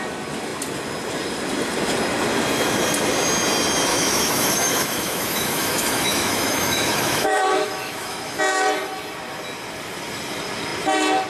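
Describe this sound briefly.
Diesel locomotive's multi-chime air horn blowing repeated blasts, some long and some short, over the rumble and wheel clatter of a moving freight train.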